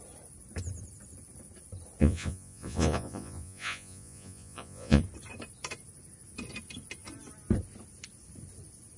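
Hollow knocks and clatter from a two-wheeled kayak cart being fitted under a plastic kayak hull, with three louder clunks spaced a couple of seconds apart.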